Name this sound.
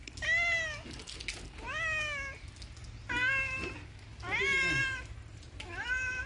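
cat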